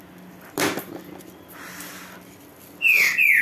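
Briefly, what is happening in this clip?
Small clicks and taps of a ribbon bow and a plastic lighter being handled on a table.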